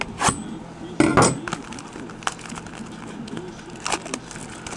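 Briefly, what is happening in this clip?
Foil wrapper of a trading card pack crinkling and tearing as it is opened by hand, with cards being handled. Irregular crackles and clicks.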